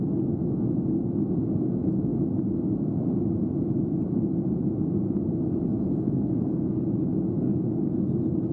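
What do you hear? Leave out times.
Steady cabin noise inside a KLM Boeing 737-700 in flight, heard from a window seat beside the wing: airflow and the CFM56-7B engines as an even, loud low rumble while the aircraft descends toward the cloud tops.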